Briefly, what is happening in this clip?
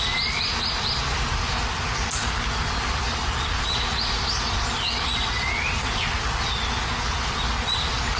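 Steady heavy rain, with a bird calling over it.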